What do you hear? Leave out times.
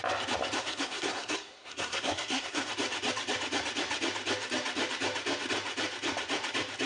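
Ginger being grated by hand on a flat stainless-steel grater.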